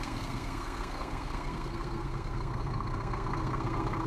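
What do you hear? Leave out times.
Diesel engine of a semi-truck idling steadily while the air brake system builds pressure before moving off.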